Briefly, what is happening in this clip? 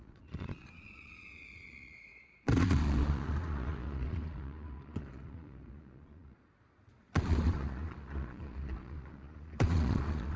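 Fireworks display.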